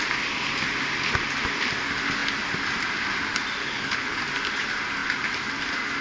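Footsteps of a crowd climbing stone stairs, with scattered shoe scuffs and taps over a steady hubbub in a busy subway station.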